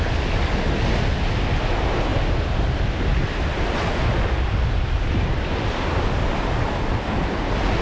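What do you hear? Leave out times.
Strong wind buffeting the microphone: a steady rushing noise with a heavy low rumble.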